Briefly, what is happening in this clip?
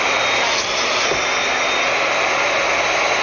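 Benchtop biscuit joiner running: its belt-driven blade gives a steady high whine as it is plunged into board edges to cut biscuit slots.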